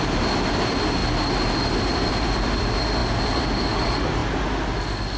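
Class 158 diesel multiple unit moving away along the platform: the steady running of its underfloor diesel engines and wheels on the track, gradually fading as it draws off.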